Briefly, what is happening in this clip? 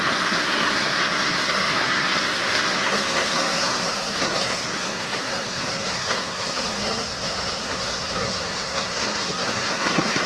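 Diesel engines of a farm tractor and the towed vibrating roller's own onboard engine running steadily together as the roller is pulled along.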